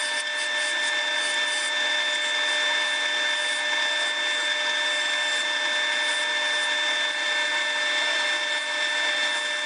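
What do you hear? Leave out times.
Wood lathe spinning a hickory bowl while a hand-held turning tool cuts away cured epoxy and wood, sped up fivefold, so it comes out as a steady high-pitched whine.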